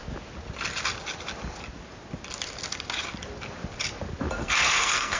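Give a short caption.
Crisp fried tortilla pieces crackling and rustling as they are handled and laid by hand on a lentil casserole.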